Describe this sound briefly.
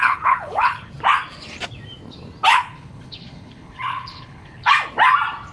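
A dog barking repeatedly: about nine short, sharp barks in uneven clusters.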